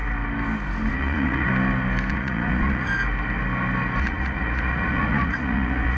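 Polaris RZR side-by-side's engine running hard at high revs while driving through deep snow. Its pitch dips briefly and climbs back several times.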